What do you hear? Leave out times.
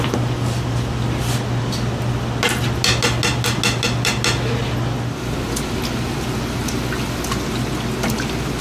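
Fish cake stall kitchen sounds.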